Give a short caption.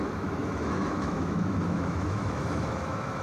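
SGP E1 tram with a C3 trailer running along the track.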